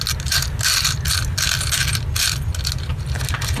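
Small craft bits clicking and rattling in a drawer as a hand rummages through it, busiest in the first couple of seconds, then a few scattered clicks.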